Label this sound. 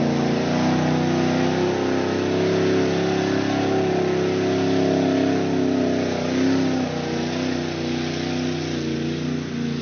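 4x4 engine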